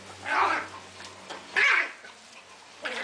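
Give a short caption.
A dog barking.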